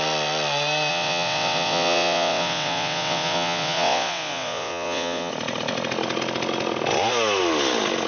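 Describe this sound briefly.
Holzfforma G255 45cc two-stroke chainsaw, a Stihl MS250 clone with a freshly tuned high-speed needle, running near full throttle as it cuts slices off a hard, dried-out walnut log.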